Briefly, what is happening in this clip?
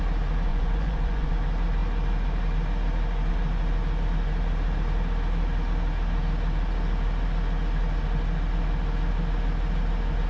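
Diesel farm machinery engine running.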